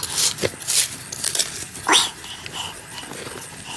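A small hand trowel scraping and flicking loose soil, making a run of short scrapes and knocks. About halfway through there is one short high squeak.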